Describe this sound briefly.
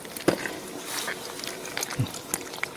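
Bare hands squelching and scooping through wet mud and shallow muddy water.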